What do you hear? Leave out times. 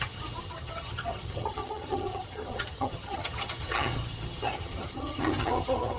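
Hens clucking softly in short, scattered calls, with a few sharp clicks and knocks in between.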